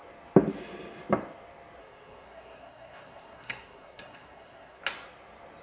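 Two loud knocks about half a second in, less than a second apart, with a short rattle, as the stone resin cowl is set down. Later come a few light clicks and taps as a pencil and a small wooden block are put down on a wooden worktop.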